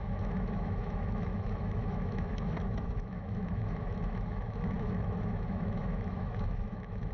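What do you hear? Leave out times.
Wind buffeting the microphone of a bicycle-mounted camera riding in a racing pack, a loud steady low rumble mixed with road noise. A few sharp clicks cut through it.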